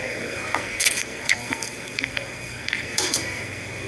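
A few scattered sharp clicks, about seven in four seconds and irregularly spaced, over a faint steady high-pitched electrical whine and low hum.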